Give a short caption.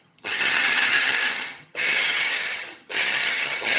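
Electric mixer grinder grinding coconut pieces dry, without water, to a coarse texture.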